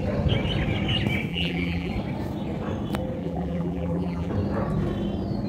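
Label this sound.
bird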